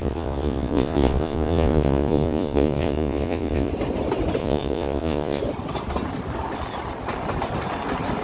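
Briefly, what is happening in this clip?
Puffing Billy narrow-gauge railway carriage running along the track.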